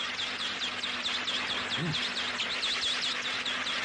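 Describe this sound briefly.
A dense, steady chorus of insects chirping, in rapid repeated pulses, over a low steady hum.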